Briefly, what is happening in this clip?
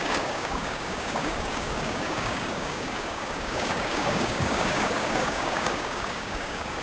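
Ocean surf.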